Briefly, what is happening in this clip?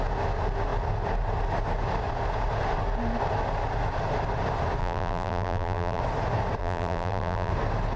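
Passenger train carriage running steadily at speed, heard from inside: a constant rumble from the wheels and running gear mixed with the rush of air, holding even throughout.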